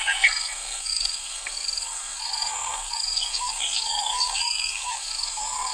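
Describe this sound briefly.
Wild birds calling.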